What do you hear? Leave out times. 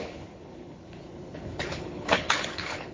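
Scattered knocks and clicks of a door sweep and tools being handled against the bottom of a door while the sweep is fitted and marked.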